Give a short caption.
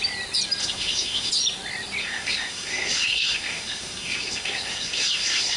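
European goldfinch singing: a rapid, high twittering of many short notes in long bursts with brief pauses, among other birdsong.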